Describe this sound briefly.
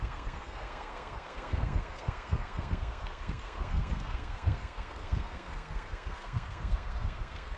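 A small stream's water running with a steady rushing hiss.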